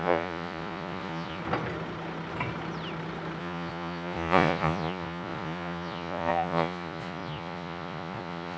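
Truck-mounted borewell drilling rig's engine running steadily at a constant pitch, with a few short sharp metallic knocks and clanks, the loudest about four and a half seconds in.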